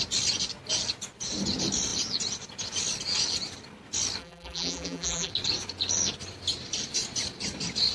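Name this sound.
swiftlet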